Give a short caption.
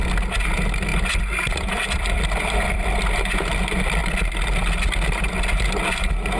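Continuous rumble and rattle of a downhill mountain bike rolling fast over a dirt trail: knobby tyres on dirt and the frame and fork shaking over bumps, picked up by a camera mounted low on the bike.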